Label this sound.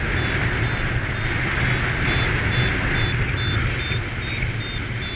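variometer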